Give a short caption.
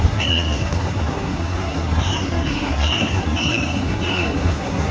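Flamingos calling.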